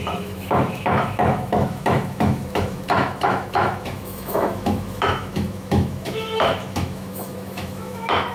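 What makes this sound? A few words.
mortar and pestle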